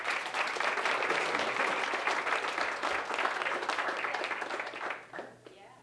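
Audience applauding, a dense run of many hands clapping that starts at once and dies away about five seconds in.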